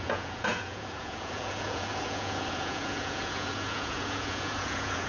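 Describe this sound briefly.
A few sharp clicks and a clunk from the hood latch as the hood is released and raised.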